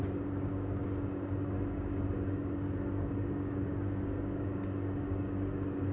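Steady hum of a window air conditioner running, with a few faint light ticks.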